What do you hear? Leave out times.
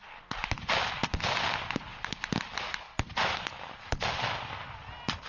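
Battle gunfire from blank-firing weapons: a rapid, irregular stream of shots with heavier pyrotechnic blasts among them.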